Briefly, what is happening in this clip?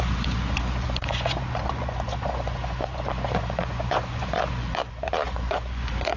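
Wooden stick stirring a thick slime mixture in an aluminium foil pie pan: irregular clicks and scrapes against the foil, over a steady low rumble.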